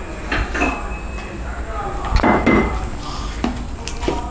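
Several sharp knocks and clatters of hard objects, the loudest pair a little over two seconds in, as a baby in a plastic walker bangs at a plastic vegetable rack.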